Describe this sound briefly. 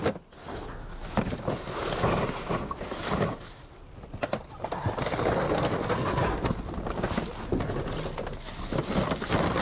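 Plastic trash bags and packaging rustling and crinkling as items are handled and moved around, with many short crackles and knocks.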